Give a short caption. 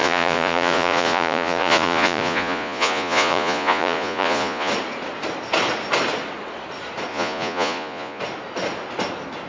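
Passenger coaches rolling over the tracks, their wheels clacking irregularly over rail joints and points. The sound fades steadily as the train draws away.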